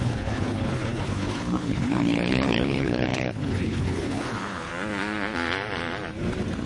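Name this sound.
motorcycle engine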